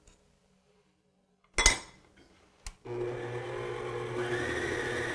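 A sharp click, then an electric stand mixer's motor starting about two and a half seconds in and running steadily as its beater turns through cheesecake batter, its whine stepping up in pitch about a second after it starts.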